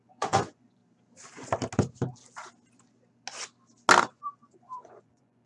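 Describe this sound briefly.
Cardboard boxes of trading cards in shrink-wrap being handled, shifted and set down on a table: irregular rustling and scraping with several sharp knocks.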